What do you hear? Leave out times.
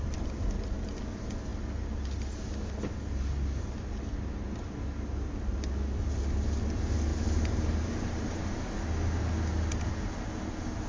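Car driving, heard from inside the cabin: a steady low rumble of engine and tyres on the road.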